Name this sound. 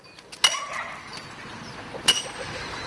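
metal clink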